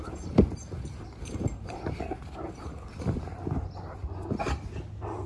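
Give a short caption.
Two Great Danes play-fighting: scuffling and knocks as they wrestle.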